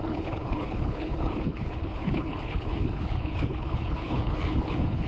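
Wind buffeting the microphone over the rumble of a Gios FRX mountain bike's tyres on a dirt road at downhill speed, with short rattles and knocks from the bike over bumps.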